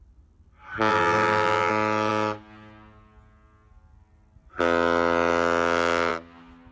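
Airchime KM85 and KM110 ship horns, bronze power chambers, blown on compressed air. They give two steady blasts of about a second and a half each, a couple of seconds apart, and the second blast is deeper than the first.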